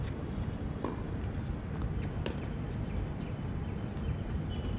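Tennis rally on a hard court: a few sharp pops of the ball off rackets and the court surface, the loudest about two and a half seconds in, over a steady low background noise.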